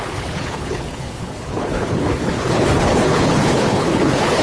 Jiayo, Ponso no Tao - Hiding in the rocks
Hiding in the rocks, In the beach, Sound of the waves
Zoom H2n MS +XY